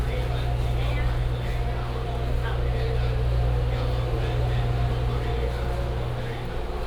Changhua Station, Taiwan - walking in the Station
walking in the Station, From the station hall to the platform
Changhua County, Taiwan, 19 January